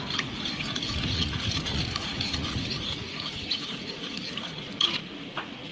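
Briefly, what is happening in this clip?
Metal utensil stirring custard powder into water in a ceramic bowl, dissolving it: a steady wet swishing with a few light clicks against the bowl.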